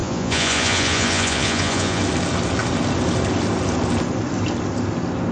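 Chicken stock poured from a carton into a pot: a steady pour that starts suddenly about half a second in and thins out near the end.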